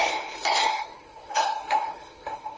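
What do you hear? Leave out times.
Dishes and glassware clinking as they are set into a dishwasher's wire rack: about ten sharp, briefly ringing clinks at irregular intervals.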